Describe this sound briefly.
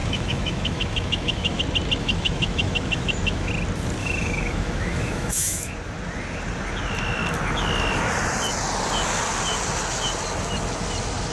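Steady low rumble of a Norfolk Southern diesel freight train passing.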